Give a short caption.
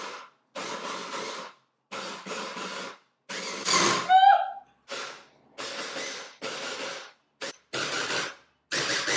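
Electric hand blender's chopper attachment run in many short pulses, grinding dates with coconut oil.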